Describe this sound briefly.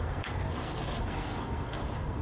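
Hose spraying water onto a wet concrete path while a stiff broom scrubs it down.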